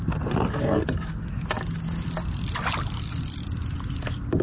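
Water and handling sounds around a plastic fishing kayak, over a steady low rumble of wind on the microphone. There are scattered small clicks and two sharp knocks on the kayak, one about half a second in and a louder one near the end.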